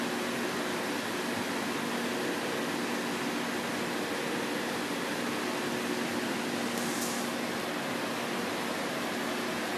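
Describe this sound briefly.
Steady background hum and rushing noise with a few faint, steady low tones underneath.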